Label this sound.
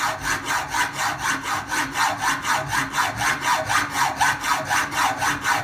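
hacksaw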